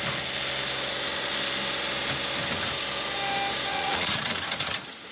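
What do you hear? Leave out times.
John Deere 2038R compact tractor's diesel engine running under load while its front loader digs the toothed bucket into sod, with a steady whine over the engine hum.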